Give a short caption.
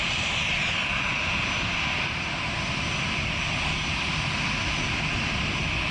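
Dassault Falcon 7X business jet taxiing, its three rear-mounted Pratt & Whitney Canada PW307A turbofans running at low thrust with a steady whine.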